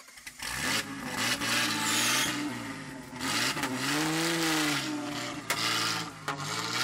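Off-road trial vehicle's engine revving hard under load as it pulls through deep mud, its pitch rising and falling in long surges. It comes in loud suddenly about half a second in.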